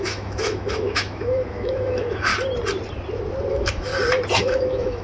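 A pigeon cooing over and over in a steady run of low, arched coos, with short high chirps now and then and a sharp click right at the end.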